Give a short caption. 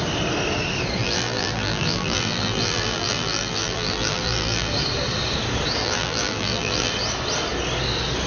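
Yokomo Drift Type C RC drift car sliding around on a tiled floor, its hard drift tyres scrubbing and clattering steadily over the tiles.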